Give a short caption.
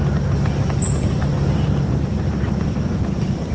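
Woodland ambience: a steady high-pitched insect drone, with short high bird chirps now and then, over a low steady rumble.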